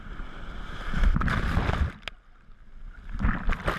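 Ocean surf breaking and washing over a camera at the waterline, the water churning and sloshing against the microphone. Two loud rushes come about half a second in and again near the end, with a quieter spell between.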